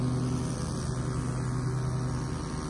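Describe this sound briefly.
Commercial lawn mower engine running steadily while mowing, its level rising and falling a little as it moves, together with a string trimmer's small engine running.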